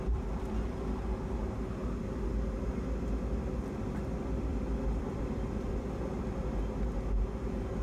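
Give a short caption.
Cabin noise of a Boeing 757-200 taxiing: the engines running with a steady hum and several held tones over a low rumble, with a few short low thumps along the way.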